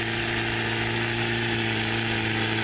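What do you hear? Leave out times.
Jeep Wrangler JK Rubicon engine revving hard as its tyres spin and churn through deep snow. The revs drop and climb again a few times.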